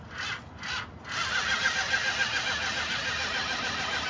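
Dodge Challenger SRT's V8 being cranked over by its starter: a steady whirring with a wavering high whine, beginning about a second in after two short knocks, just before the engine catches.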